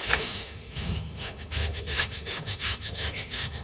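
A sheet of paper being folded and creased by hand. Fingers press and rub along the fold in a run of short scrapes, loudest in the first half second.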